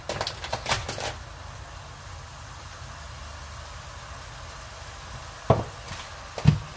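A wooden spoon scraping and turning rice in an aluminium pan a few times, then a steady faint hiss of the rice frying in oil, broken near the end by three short dull knocks about a second apart.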